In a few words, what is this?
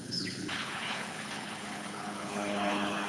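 bird and engine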